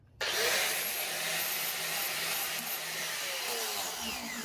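Angle grinder grinding on the metal body of an old bench vice. The grinding starts abruptly about half a second in, runs loud and steady for about four seconds, and cuts off near the end.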